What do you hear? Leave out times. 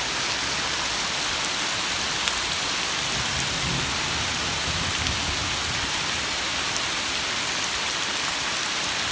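Heavy tropical downpour in the Amazon rainforest: a steady, even hiss of hard rain falling on the jungle foliage.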